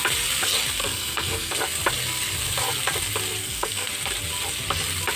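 Chicken gizzards and garlic sizzling in oil in a nonstick frying pan as a wooden spatula stirs them, with irregular sharp clicks of the spatula against the pan.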